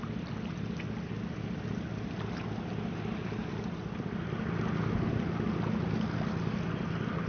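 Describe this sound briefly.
Large container ship's diesel engine droning low and steady as it passes close, with the rush of water along its hull.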